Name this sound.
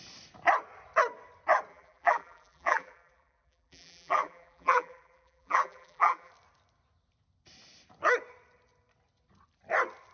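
dog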